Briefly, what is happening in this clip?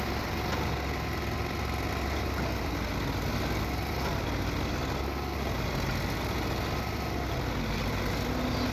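Belarus tractor's diesel engine running steadily under heavy load as it pulls a trolley overloaded with sugarcane.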